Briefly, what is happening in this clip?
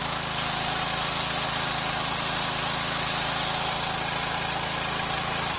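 Predator 212 single-cylinder four-stroke engine on a mini bike running steadily.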